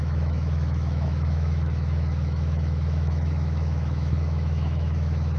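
A car engine idling steadily, a low even drone.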